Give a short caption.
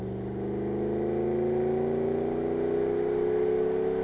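Ram 1500's 5.7L Hemi V8 exhaust. It is revved in about six sharp blips.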